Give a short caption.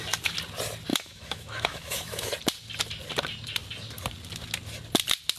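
Wooden sticks being laid between the stones of a fire hearth: a string of irregular knocks and snaps of wood on wood and stone.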